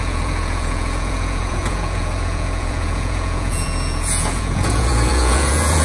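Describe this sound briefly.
Diesel engine of a Superior Pak side-loader garbage truck running steadily.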